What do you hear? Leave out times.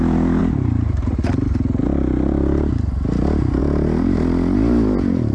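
Enduro dirt bike engine revving up and down over and over as the bike is ridden hard along a tight trail, heard close up from the rider's helmet.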